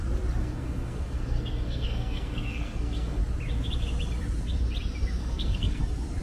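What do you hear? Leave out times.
City street ambience.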